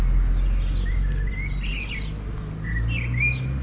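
Small songbirds chirping, with a couple of short rising whistled phrases in the middle, over a steady low rumble.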